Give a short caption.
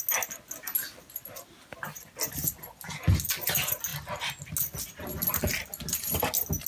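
An English mastiff puppy and a pug play-fighting: scuffling, short growls and metal collar tags jingling.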